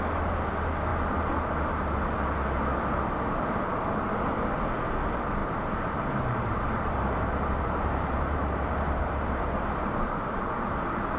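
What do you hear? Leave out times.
Car driving at speed on a highway: steady tyre and road noise, with a low engine drone that fades and returns a few times.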